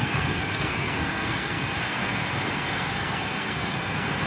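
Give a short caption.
CC 201 diesel-electric locomotive engine running with a steady low rumble as the train moves slowly.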